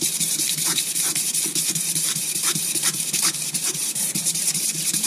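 Cord being pulled back and forth around wet-and-dry abrasive paper taped onto a Rover 3.5 V8 crankshaft journal, rasping on each stroke as the journal is lightly polished to remove marks.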